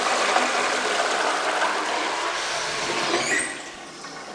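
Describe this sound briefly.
A Sloan Royal flushometer flushing a 1928–29 Standard Ejecto side-spud toilet bowl.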